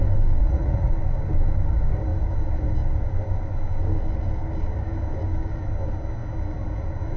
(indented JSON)
{
  "title": "Vilnius, Lithuania, Liubertas Bridge vibrations",
  "date": "2021-03-03 14:00:00",
  "description": "Bridge listened through its metallic constructions. Contact microphones and geophone.",
  "latitude": "54.69",
  "longitude": "25.26",
  "altitude": "80",
  "timezone": "Europe/Vilnius"
}